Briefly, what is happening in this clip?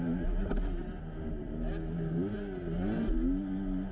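Kawasaki KX250F four-stroke single-cylinder motocross engine under hard riding, its pitch climbing and dropping over and over as the rider opens and shuts the throttle through corners and ruts, with a steady low rumble of wind on the helmet microphone.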